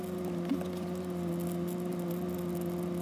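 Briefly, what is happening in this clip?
Plastic packaging crinkling and rustling in the hands as a small parcel is unwrapped, over a steady low hum.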